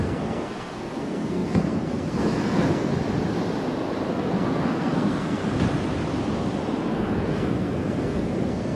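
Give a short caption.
Ocean surf breaking and washing up a sandy beach in steady, swelling rushes, with wind rumbling on the microphone.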